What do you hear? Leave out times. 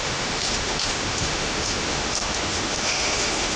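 A guinea pig biting and chewing lettuce from a hand: a few short, crisp clicks and crunches.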